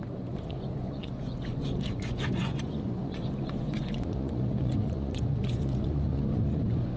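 Raw octopus being rubbed and handled on a wooden cutting board: wet scraping and squelching with scattered small clicks over a steady low rumble, a little louder near the end.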